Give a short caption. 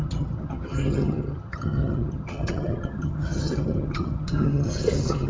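Close-up open-mouthed chewing of fatty boiled pork and rice eaten by hand, with frequent smacking clicks of the lips and tongue.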